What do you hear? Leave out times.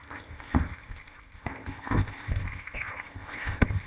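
Racing C1 canoe paddled hard.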